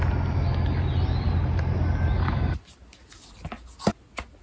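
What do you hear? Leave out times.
Outdoor ambience.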